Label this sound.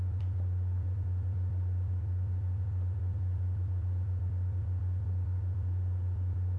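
hum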